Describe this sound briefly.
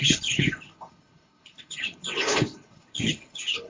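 Chickens dust bathing in dry dirt: irregular bursts of rustling and scattering as they flick loose dirt with their wings and scratch, with a few dull thumps.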